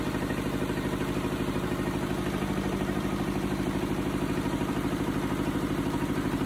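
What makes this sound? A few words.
diesel generator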